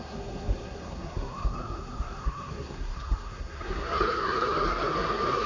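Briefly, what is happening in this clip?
A faint, distant siren wailing.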